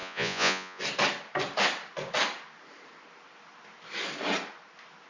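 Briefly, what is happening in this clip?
Putty knife scraping joint compound along a drywall corner bead: a quick run of short strokes, two more a moment later.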